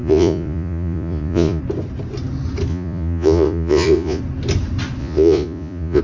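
Screwdriver clicking and scraping on the terminal lug screws of a contactor as they are tightened: several sharp clicks at uneven intervals over a steady low hum.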